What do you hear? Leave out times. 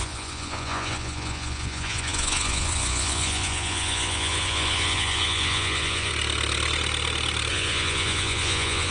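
Ford 6610 tractor's four-cylinder diesel engine running steadily, with a loud 'peud-peud' exhaust note, working a disc plough.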